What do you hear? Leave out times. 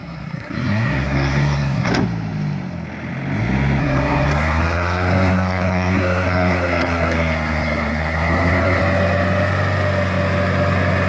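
Yanmar compact tractor's diesel engine running steadily while it pulls a rotary tiller through a flooded rice paddy. Its speed sags and picks back up several times.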